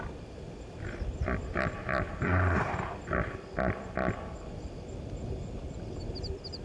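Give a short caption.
Hippopotamus honking.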